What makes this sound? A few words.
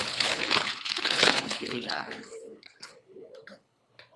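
handling noise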